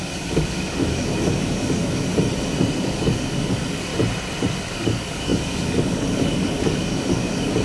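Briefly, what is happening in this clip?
Hurricane-force wind and heavy rain: a steady low rumble of gusts on the microphone.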